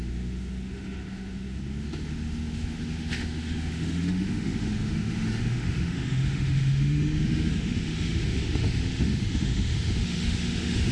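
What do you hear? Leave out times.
Motorboat engine revving up as the boat gets under way.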